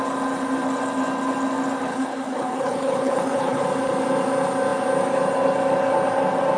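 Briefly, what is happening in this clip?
Electric motor of an Arcobaleno AEX18 tabletop pasta extruder running with a steady hum.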